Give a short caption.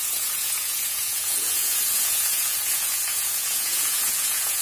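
Chopped vegetables sizzling in hot oil in a kadai, a steady hiss.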